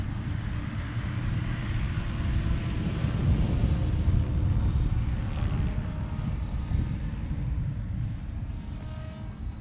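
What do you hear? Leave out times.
Blade Fusion 480 electric RC helicopter, stretched to 550 size, flying with a steady whine from its rotor and motor.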